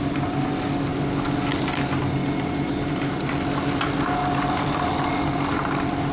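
Motorized LEGO train running on plastic LEGO track: a steady motor hum with scattered light clicks from the wheels.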